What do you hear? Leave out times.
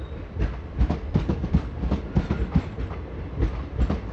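Passenger coaches rolling past close by at low speed, their wheels clicking and knocking over the rail joints in a continuous clatter over a steady low rumble.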